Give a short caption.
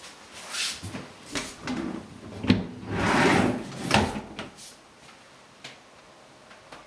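Wood-grain closet door opened by its metal bar handle: a sharp click, a rubbing swish as the door moves.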